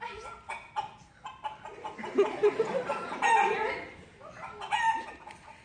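Chicken-like clucking, then a louder run of crowing calls about two seconds in, and one short call near the end.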